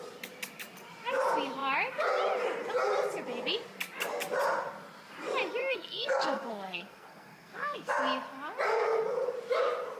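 Dogs barking in shelter kennels: repeated calls every half second to a second, some with high gliding pitch, and a few sharp clicks in the first second and around four seconds in.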